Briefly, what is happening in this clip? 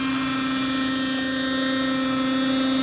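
Hirobo JetRanger radio-controlled model helicopter hovering low, its smoking glow-fuel engine running at a steady pitch with a dense stack of overtones.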